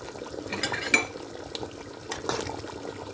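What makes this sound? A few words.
stirring spoon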